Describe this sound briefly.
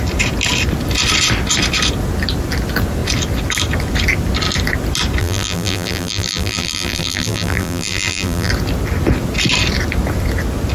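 A cat crunching dry kibble.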